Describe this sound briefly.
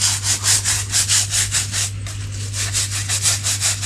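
A plastic bristle brush scrubbing the bumpy rind of large citron fruits in quick, repeated rasping strokes.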